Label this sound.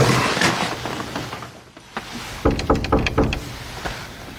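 telephone, door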